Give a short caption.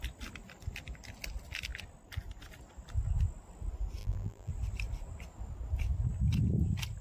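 Dry twigs snapping and crackling in irregular bursts of sharp clicks as they are broken by hand.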